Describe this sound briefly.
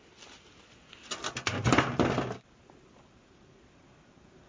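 Dry firewood sticks scraping and knocking as they are pushed into the fire under a large cooking pot.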